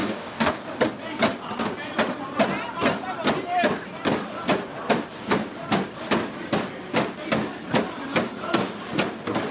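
Steady rhythmic banging, sharp hard strikes a little over two a second, over a background of crowd voices.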